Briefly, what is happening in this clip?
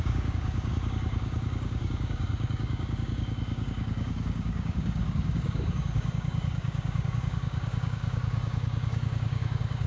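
Triumph Speed Twin's 1200 cc parallel-twin engine idling steadily, with an even, rapid exhaust pulse.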